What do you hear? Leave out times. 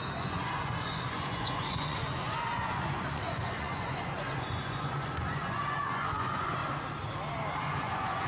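Indoor volleyball play: several sharp hits of the ball off hands and forearms, with short shoe squeaks on the court. These come over a steady background of voices and hum in a large, echoing hall.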